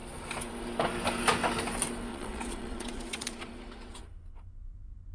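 Office laser printer running as it prints, a steady mechanical hum and whine with rapid clicks of the paper feed, stopping abruptly about three and a half seconds in. A single sharp tap follows shortly before the end.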